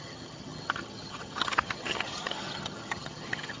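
Light, scattered crunches and ticks of gravel shifting underfoot, clustered around the middle, over a faint steady background insect chirr.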